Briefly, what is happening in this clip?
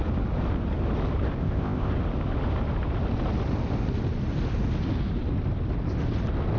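Steady, loud wind rush buffeting the microphone of a camera on a motorcycle riding at road speed.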